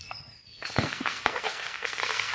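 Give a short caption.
Fireworks.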